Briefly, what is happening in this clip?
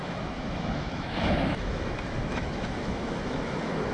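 Ocean surf washing and breaking at the shoreline in uneven swells, with wind noise on the microphone.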